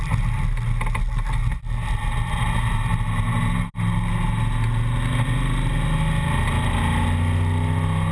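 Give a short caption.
Roush 342 V8 engine of a Backdraft TD roadster running hard at racing speed, heard from the open cockpit.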